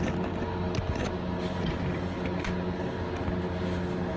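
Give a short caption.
A plastic CD jewel case being handled.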